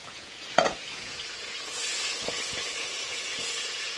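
Pork breakfast sausage frying in a pan, sizzling steadily and picking up about two seconds in, as it is stirred with a utensil. A short sharp knock comes about a second in, with a few light taps later.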